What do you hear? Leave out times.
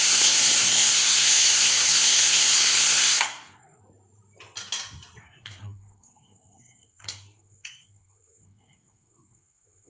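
Aluminium pressure cooker's whistle weight letting off steam.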